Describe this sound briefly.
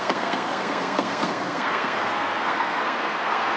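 Steady roar of heavy city road traffic.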